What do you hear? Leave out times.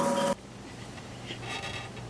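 Airbrush spraying.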